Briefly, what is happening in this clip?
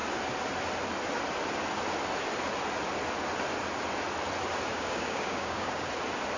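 Steady rush of wind and water heard from the deck of the coastal ship MS Finnmarken under way, with a few short knocks scattered through it.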